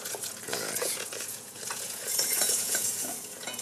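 A spoon stirring a warm, sticky mixture of melted honey, coconut oil and almond butter in a pot on the hob, scraping and clinking against the pot, with a soft hiss for about a second midway.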